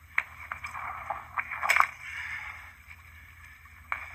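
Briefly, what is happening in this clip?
Water splashing and sloshing beside a kayak as a paddle beats the surface where a hammerhead shark thrashes.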